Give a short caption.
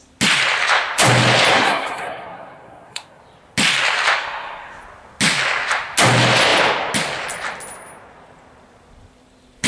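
M14A4 rifle firing 7.62x51mm rounds.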